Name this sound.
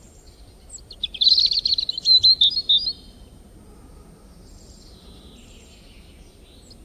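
bird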